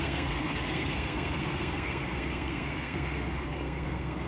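Train running through the station: a steady, even rumble with wheel-on-rail noise.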